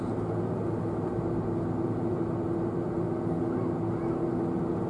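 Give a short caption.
Cabin noise aboard a Boeing 747-400 taxiing on the ground: the General Electric CF6-80C2 turbofans run at taxi idle under a steady low hum and rumble, with an even hiss over it.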